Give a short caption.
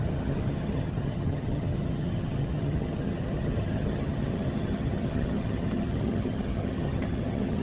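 Steady low rumble of a car's engine and tyres on the road, heard from inside the cabin while driving, with a few faint ticks.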